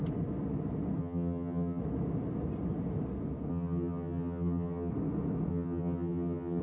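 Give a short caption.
Steady cabin drone of an Airbus A320-214 in flight, heard inside the cabin: CFM56 engine noise and airflow blended into an even roar, strongest in the low range.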